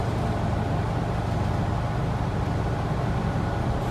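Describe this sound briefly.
Steady drone of a New Flyer Xcelsior XD40 diesel city bus heard from inside the passenger cabin: a low engine hum with road noise, little change throughout.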